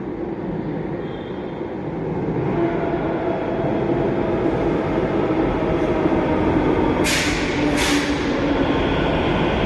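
Navi Mumbai Metro train pulling in alongside the platform, its rumble and motor hum growing louder from about two and a half seconds in. Near the end there are two short, sharp hisses less than a second apart.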